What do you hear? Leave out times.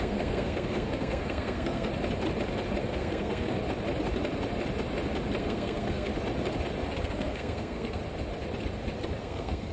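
A 110 hp Case steam traction engine running on a brake, its exhaust chuffing in a rapid, steady beat.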